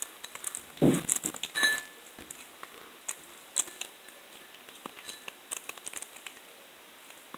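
An eleven-month-old kitten chewing raw chicken back, with sharp crunches and clicks of teeth on bone and cartilage. The loudest cluster comes about half a second in, then the chewing thins out to sparse faint clicks.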